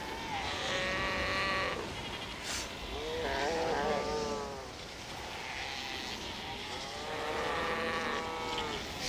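Southern sea lions in a breeding colony calling: three long, wavering calls about a second and a half to two seconds each, the middle one bending up and down in pitch.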